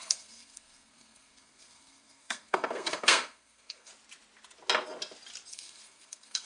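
Aluminium heatsink covers clattering as they are handled and set down on a wooden table: a sharp click, then a louder metallic clatter around the middle, and another knock a couple of seconds later.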